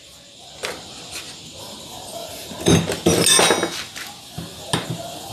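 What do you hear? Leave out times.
Intermittent metallic clinks and knocks as short pieces of steel square tubing and a clamp are handled and set down on a wooden workbench, with brief clusters of rattling taps.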